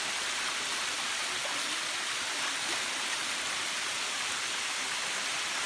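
Water running steadily from a bamboo spout and splashing onto a stone slab and a skull being rinsed under it. There are two faint brief clicks near the end.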